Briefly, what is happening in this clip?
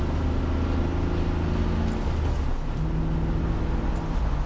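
Chevrolet 4.8-litre V8 pickup engine under way through a five-speed manual.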